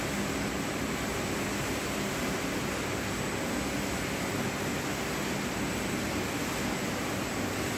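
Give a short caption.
Grain cleaning machine running: a steady rushing noise with a faint low hum underneath, unchanging throughout.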